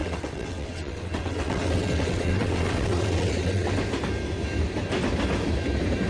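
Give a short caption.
Freight train of tank cars and covered hopper cars rolling past at close range. A steady heavy rumble carries a repeated clickety-clack of steel wheels over rail joints.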